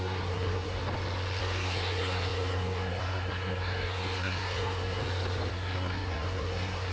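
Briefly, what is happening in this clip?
Engine of a narrow wooden river longboat running steadily at speed, a constant low drone, with the hiss of water rushing past the hull.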